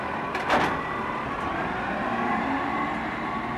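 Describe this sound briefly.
Autocar ACX garbage truck's engine running while its DaDee Scorpion automated side-loader arm picks up and dumps trash carts, with many sharp bangs and clatters of the carts being shaken against the hopper.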